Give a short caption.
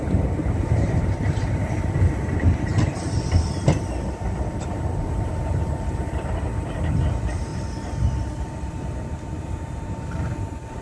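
Southeastern Electrostar electric multiple unit pulling out of the station, its wheels squealing on the curved track with quick clicks over the points.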